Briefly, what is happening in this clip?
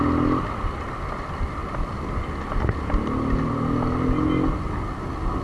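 Steady wind and road noise while riding a road bicycle through town traffic.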